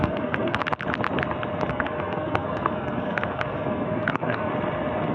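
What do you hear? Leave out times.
Sur-Ron X electric dirt bike cruising on a wet road: a steady rush of wind and tyre noise with an even electric motor whine, and frequent sharp ticks throughout.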